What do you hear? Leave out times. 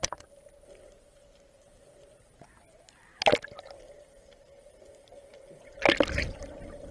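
Muffled gurgling and sloshing of water against a camera held just under the surface, in five short sudden bursts over a steady low hum.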